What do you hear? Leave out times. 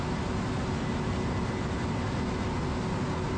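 John Deere 9570 STS combine harvesting corn, engine and threshing machinery running steadily under load: a loud, even drone with a few steady tones over a low rumble.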